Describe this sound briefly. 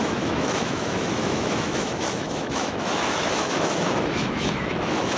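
Steady rushing hiss of snow scraping under a rider sliding down a groomed ski run, mixed with wind buffeting the microphone.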